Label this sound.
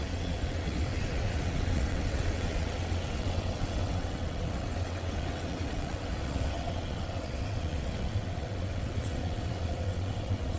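train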